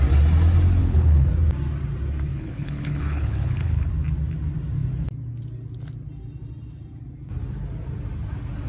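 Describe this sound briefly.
Low, steady background rumble with a hiss over it, jumping abruptly in level a few times.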